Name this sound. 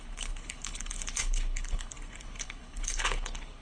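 card pack wrapper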